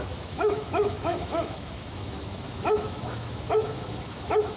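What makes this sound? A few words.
dog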